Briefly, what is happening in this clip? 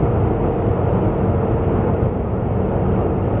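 Duewag B80D light-rail car on the move: a steady rumble of wheels and running gear with a constant whine.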